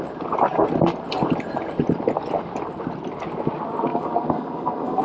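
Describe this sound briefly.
HAOQI Cheetah full-suspension e-bike riding over rough, steep trail ground: an irregular run of knocks, clicks and rattles from tyres, chain and frame.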